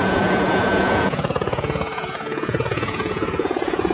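A C-130 transport's turboprop engines droning steadily with a thin high whine, heard from the cockpit. About a second in this cuts to a V-22 Osprey's tiltrotors beating in a fast, even rhythm as it hovers.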